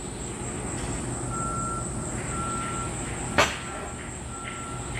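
A single sharp metal clank about three and a half seconds in as the steel sprocket and tube are handled on the steel welding table. It sits over steady shop background noise with a constant high whine and a short beep repeating about once a second.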